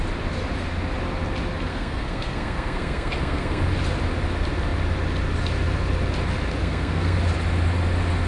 Tianjin Road, Shanghai - Noise on the road
Construction site sounds, Traffic Sound, Binaural recording, Zoom H6+ Soundman OKM II
Zhabei, Shanghai, China, 3 December